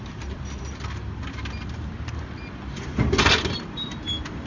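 Steady low rumble of street traffic with scattered small clinks, and a short loud rushing burst about three seconds in.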